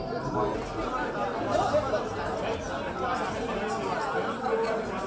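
Several people talking at once in a large hall, overlapping indistinct chatter with no single clear voice.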